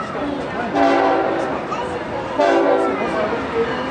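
Diesel freight locomotive's air horn sounding two blasts, a chord of several tones, the first about a second in and the second, shorter, past halfway, over the train's steady rumble.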